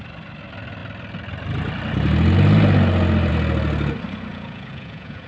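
John Deere 5105 tractor's three-cylinder diesel engine running as it pulls a tipping trailer that is dumping soil. About one and a half seconds in, it revs up louder for roughly two seconds, then drops back to a steady run.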